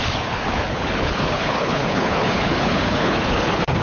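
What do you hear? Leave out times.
Ocean surf washing in and breaking over rocks at the foot of a sea cliff, a steady rushing wash.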